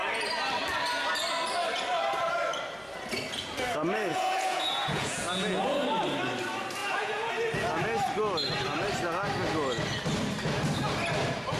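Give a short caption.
A handball being bounced on a wooden sports-hall court during play, with players shouting and calling to each other. The hall is echoing.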